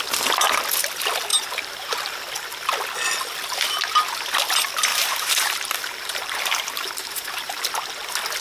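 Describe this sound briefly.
Shallow rocky stream trickling, with irregular splashes and knocks as a person wades and works in the water.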